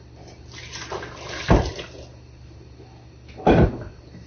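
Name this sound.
pouring water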